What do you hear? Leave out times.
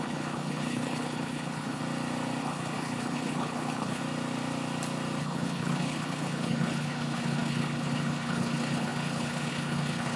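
Small engine running steadily at a constant speed.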